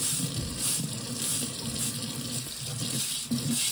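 Kitchen tap running into a stainless steel sink while a stiff nylon scrub brush is worked over an oyster shell under the stream, its strokes giving repeated short scratchy sounds.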